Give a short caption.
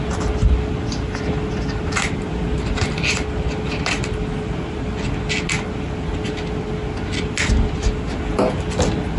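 Small scissors snipping through the leathery shell of a blood python egg: scattered faint, sharp snips and clicks.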